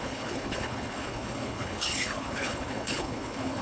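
Metal spatula stirring a thick curry in a metal kadhai, with two sharp clinks of spatula against the pan about two and three seconds in.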